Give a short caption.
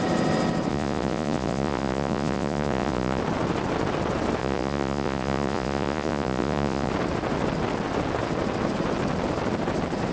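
Bell 206 JetRanger helicopter in flight, heard from inside the cabin with the doors off: steady rotor and turbine noise.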